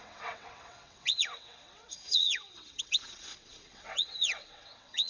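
A handler's herding whistle, blown as about five short notes, each rising and then falling in pitch, the loudest about halfway through. These are whistle commands steering a working Border Collie as it drives sheep.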